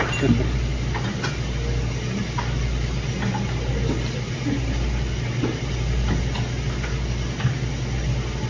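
Steady low mechanical hum of restaurant machinery, over faint sizzling from meat on a tabletop grill pan, with a few light clicks of tongs and tableware and one sharper clink near the end.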